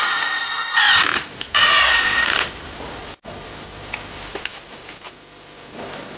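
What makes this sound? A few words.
power drill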